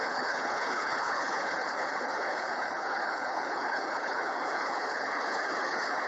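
Double-stack intermodal well cars rolling past: the steady noise of steel wheels running on rail.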